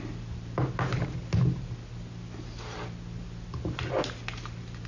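Scattered soft knocks and clicks as a folded plastic DJI Osmo Mobile 3 gimbal is handled and turned over on a wooden tabletop, the sharpest knock a little over a second in, over a steady low hum.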